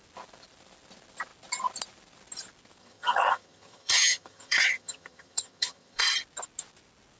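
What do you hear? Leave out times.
Cumin seeds crackling and sizzling in hot oil in a metal kadai: irregular sharp pops and short sizzles with quiet gaps between.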